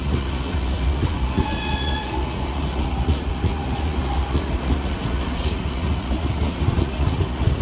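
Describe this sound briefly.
Passenger train coaches rolling steadily past on the rails, a continuous rumble and clatter of wheels.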